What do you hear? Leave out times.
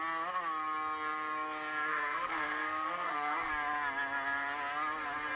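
Motocross dirt bike engine at racing revs, its pitch rising and falling quickly with throttle and gear changes.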